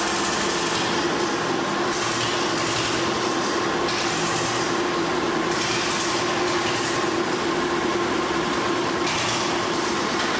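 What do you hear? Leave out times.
Engine of a Nimbus Junior 2 motor dumper running steadily with an even, constant hum.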